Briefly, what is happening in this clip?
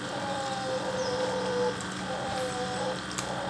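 Mantled howler monkey howling.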